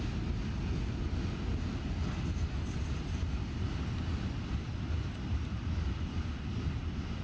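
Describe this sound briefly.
Freight train cars rolling past.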